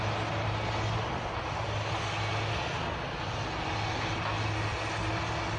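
Heavy machinery's engine running steadily, a low hum over a broad rumble, with the hum dropping out briefly about three seconds in.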